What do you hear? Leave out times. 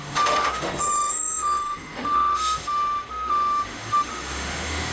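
Heil front-loader garbage truck's diesel engine running while it manoeuvres.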